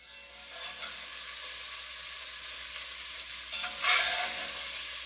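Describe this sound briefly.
Pieces of floured beef sizzling in butter in a cast-iron Dutch oven. A few light clicks come first.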